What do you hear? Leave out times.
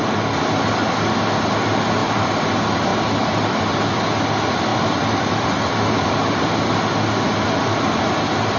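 Classic bathroom hand dryer running steadily: an even rush of blown air over a constant motor hum.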